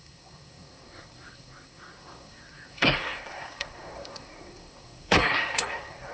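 Crows cawing in short series, then two loud gunshots about two seconds apart, each trailing off.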